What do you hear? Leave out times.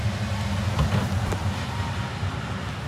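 Spider amusement ride's machinery running with a steady low hum, with a few faint clicks on top.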